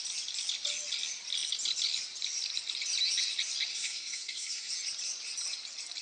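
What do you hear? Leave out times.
Steady chorus of insects, a high, fast-pulsing chirr.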